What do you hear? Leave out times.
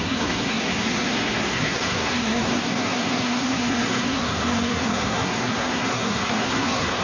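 2005 Toyota Corolla's 1.8-litre VVT-i 16-valve four-cylinder engine idling steadily, heard from outside the car.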